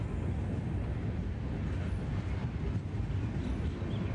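Passenger train (the Tapaswini Express) running along the track, heard from aboard the moving coach: a steady, loud running noise of wheels on rails.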